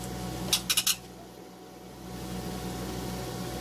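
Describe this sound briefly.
Kobus KPP400 pipe puller running with a steady mechanical hum as it winds in its steel cable to draw out an old steel gas service pipe, punctuated by a few sharp metallic clinks.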